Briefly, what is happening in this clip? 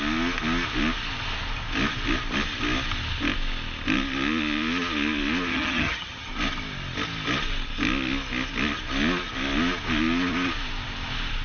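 Honda CRF450 single-cylinder four-stroke motocross engine under hard riding, its pitch rising and falling again and again as the throttle is opened and closed, heard from a helmet-mounted camera.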